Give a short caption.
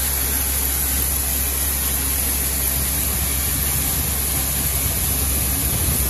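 Shelled corn pouring from an overhead spout into a hopper-bottom grain trailer, a steady rushing hiss, over a steady low machinery hum.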